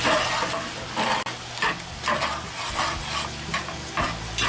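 Metal spatula stirring and scraping a thickening milk gravy in a cast-iron Dutch oven, in repeated strokes about two a second.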